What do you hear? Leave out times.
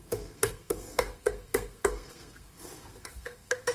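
Fingertip tapping an upturned glass vitamin E ampoule in the neck of a plastic shampoo bottle.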